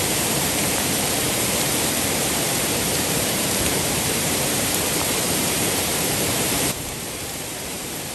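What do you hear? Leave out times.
Steady rain pouring onto leafy shrubs.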